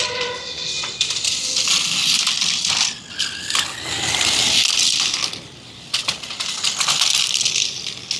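Plastic clattering and scraping in irregular bursts, loudest about halfway through, with a short lull just after: a remote-control climbing car dragging a toy king cobra tied to it.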